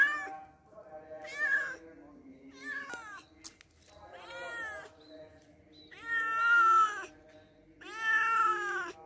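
A domestic cat meowing repeatedly, six separate meows, each rising and falling in pitch. The longest and loudest comes about two-thirds of the way through.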